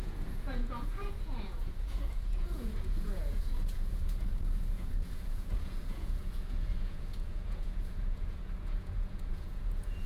新烏公路, 烏來區忠治里, New Taipei City - Inside the bus
Inside the bus